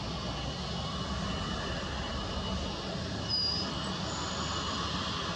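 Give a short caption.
Airbus A320-232's IAE V2500 turbofan engines running at low thrust as the jet taxis along the runway.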